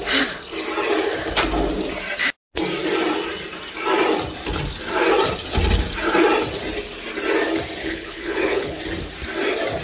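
Thick, sweet batter with ghee being stirred with a steel ladle in a kadhai on the stove: a wet, liquid sound that swells roughly once a second with the strokes.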